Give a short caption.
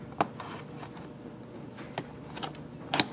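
Plastic interior trim panels of a car being pried loose with a plastic pry tool: scattered sharp clicks, snaps and knocks of the trim and its retaining clips, over a low steady hum.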